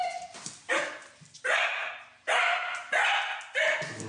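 A Doberman barking: about six sharp barks in a row, spaced half a second to a second apart.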